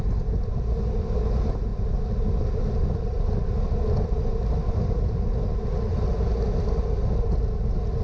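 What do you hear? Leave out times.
Steady, loud wind rushing over a GoPro's microphone on a bicycle ridden at race speed, with a few faint clicks.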